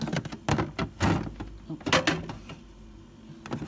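Refrigerator door being opened and things handled inside: a few sharp knocks and thuds, about a second in, again just after, and two seconds in.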